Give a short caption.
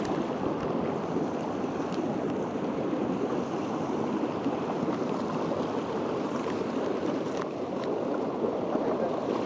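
Mountain stream rushing over rocks and small cascades: a steady, loud rush of water, with a few brief knocks.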